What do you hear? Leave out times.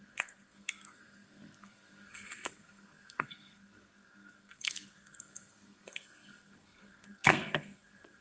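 Close-miked mouth sounds of a person chewing soft cream cake: scattered small wet clicks and smacks over a faint steady hum.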